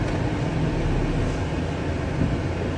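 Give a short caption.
Steady engine drone and road noise inside a moving vehicle's cabin while driving along a town road.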